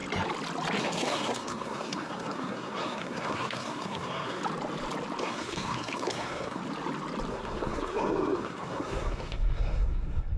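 Footsteps on a steep hill path, short scuffs and clicks over a steady rushing background noise.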